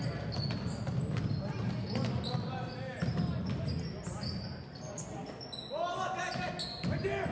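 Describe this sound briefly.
A basketball bouncing and dribbling on a hardwood gym floor during play, with sharp knocks throughout. Players' and coaches' voices call out across the court, echoing in a large gym.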